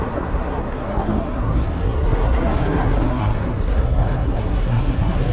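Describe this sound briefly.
Rumble and wind noise from a moving vehicle, with wind buffeting the microphone. It comes in edited segments that jump abruptly in level.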